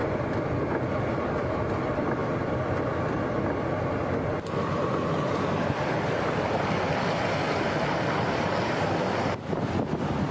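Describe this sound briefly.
Gale-force wind buffeting the microphone in a loud, steady rush.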